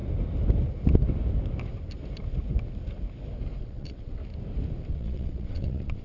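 Dirt bike ridden slowly over a loose gravel slope: a low rumble of engine and wind buffeting on the mounted camera's microphone, with scattered small clicks and rattles.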